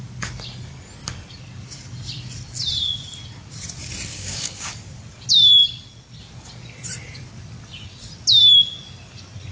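Mouse squeaking while a cat bats it about: three high, falling squeaks about three seconds apart, the last two loudest.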